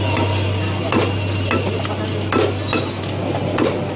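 Butcher's cleaver chopping raw beef against a wooden stump block, six separate chops at an uneven pace.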